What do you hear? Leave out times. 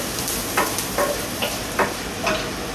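Chicken rice frying and sizzling in a frying pan, with about nine sharp metal knocks spread irregularly through it as the rice is stirred with a spoon and the pan is tossed.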